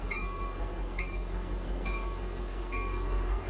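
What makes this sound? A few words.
diesel locomotive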